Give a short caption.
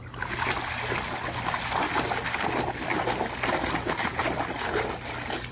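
A husky pawing and stamping in a plastic kiddie pool, the water sloshing and splashing in several bouts.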